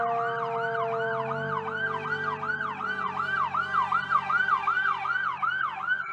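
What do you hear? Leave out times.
Sirens of several emergency vehicles, mostly fire trucks, sounding together as they pass.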